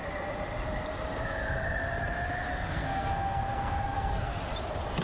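Go-kart motor whining under a steady low rumble. The whine rises in pitch as the kart speeds up, then drops back near the end.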